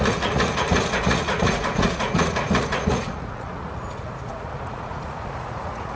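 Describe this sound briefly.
Junttan pile-driving rig's hydraulic impact hammer driving a concrete pile into the ground.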